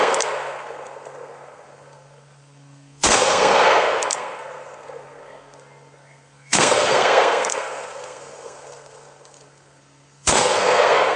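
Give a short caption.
Smith & Wesson Model 610 revolver firing 10mm rounds.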